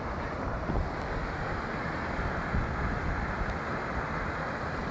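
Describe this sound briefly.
Muddy floodwater rushing across a garden and yard in a steady wash, with wind buffeting the microphone.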